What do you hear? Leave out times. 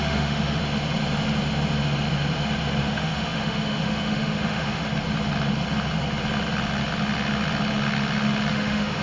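Piston engine and propeller of a single-engine light airplane droning steadily in cruise, heard inside the cabin, with a low even hum and no change in power.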